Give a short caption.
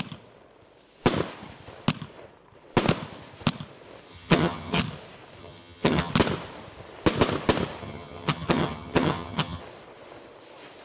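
A consumer firework cake, Pangu Fireworks' Fortaleza, firing.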